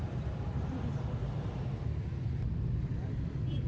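Steady low rumble of a moving road vehicle: engine and road noise at an even level.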